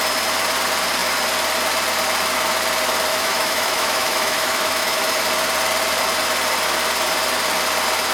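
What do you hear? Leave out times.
Steady, unchanging hiss with a constant low hum and a thin whine, like a small motor running.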